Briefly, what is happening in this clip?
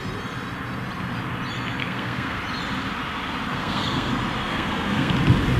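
A motor vehicle approaching.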